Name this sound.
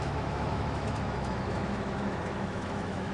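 fire truck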